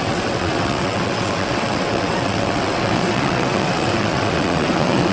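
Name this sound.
jet airliner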